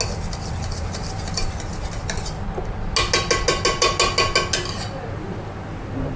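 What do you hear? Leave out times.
A utensil stirring and scraping runny cheese tart filling in a mixing bowl, with scattered light clinks.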